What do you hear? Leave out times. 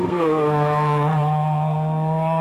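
Small hatchback slalom car's engine revving hard.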